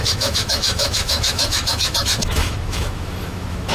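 Wet-or-dry sandpaper rubbed by hand over a shotgun's metal receiver in quick back-and-forth strokes, about seven a second, taking the black finish off. The strokes stop about three seconds in.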